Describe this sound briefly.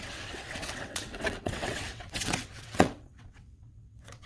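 Cardboard and plastic toy packaging being handled and unpacked: irregular rustling, scraping and crinkling, with a few sharp knocks.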